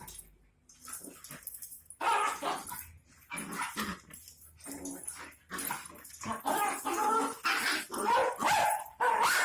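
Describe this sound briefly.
Dogs barking and yipping in bursts while a large dog and a small dog play-fight.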